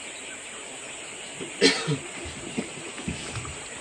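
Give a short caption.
Steady background hiss with a thin, constant high whine.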